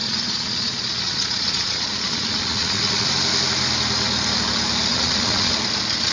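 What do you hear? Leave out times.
Piston engines of Bücker biplanes running at low power as they taxi.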